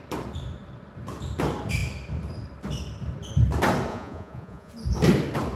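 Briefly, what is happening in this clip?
Squash rally.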